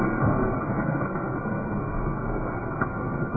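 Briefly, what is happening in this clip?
Mustard greens being added by hand to a steel wok of braised meat and turned with a metal spatula.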